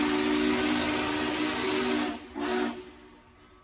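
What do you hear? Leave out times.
Steam locomotive's chime whistle, several tones sounding together over a loud rush of steam hiss.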